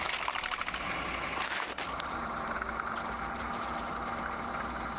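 Military vehicle driving: steady engine and road noise with rattles and clicks, and a steady hum that joins about two seconds in.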